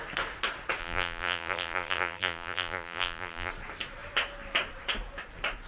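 Concert audience applauding, with clear individual hand claps, several a second.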